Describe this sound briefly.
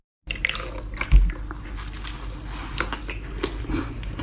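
Close-miked mouth sounds of a person eating soft jelly: wet bites, sucking and smacking, heard as a dense, irregular run of sticky clicks.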